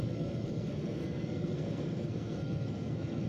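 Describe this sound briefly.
Jet airliner cabin noise: the steady, even rumble of the engines and rushing air, heard from a window seat in flight.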